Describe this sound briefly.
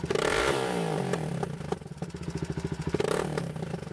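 Suzuki DR 350 single-cylinder four-stroke engine being revved on the stand.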